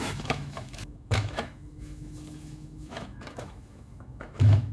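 Handling noises as a nitro RC buggy is lifted out of its cardboard box: scattered knocks and rustles, with one loud thump about four and a half seconds in.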